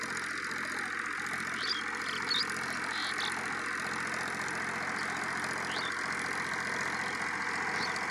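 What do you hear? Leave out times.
Powertrac 439 Plus diesel tractor engine running steadily under load as it drives a 66-blade rotavator through the soil, growing louder as the tractor comes closer.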